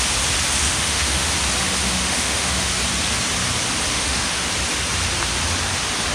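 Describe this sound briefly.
Steady rushing-water noise, an even hiss with no distinct events.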